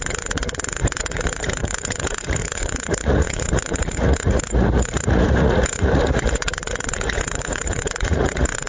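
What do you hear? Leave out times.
Seatpost-mounted camera rattling hard in its strap mount on a bicycle descending at speed, with a steady rush of wind and tyre noise on rough pavement.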